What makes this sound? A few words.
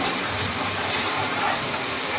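semolina rubbing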